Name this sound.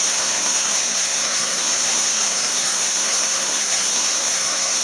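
waterfall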